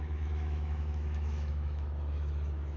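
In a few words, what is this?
engine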